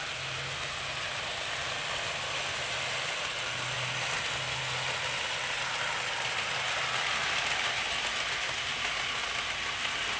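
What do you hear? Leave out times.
Hornby 00 gauge GWR Hall class model locomotive running with a train of empty wagons: a steady rushing whirr of the electric motor and wheels on the track.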